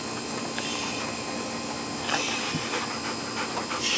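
A dog panting heavily over a steady low hum.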